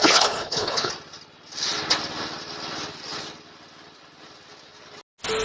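A garden tiller and a man crash off a pickup's loading ramp onto gravel with a loud clatter, after which the tiller's small engine keeps running at idle. Near the end comes a short burst of TV static with a steady beep.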